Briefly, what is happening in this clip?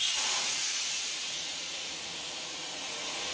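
Compressed air hissing out of a pair of double-bellows air-suspension bags as they are deflated, the bags collapsing and the frame dropping.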